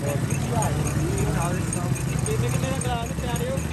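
Sugarcane juice crushing machine running, a steady low drone from its drive turning the large belt-driven flywheel, with people talking over it.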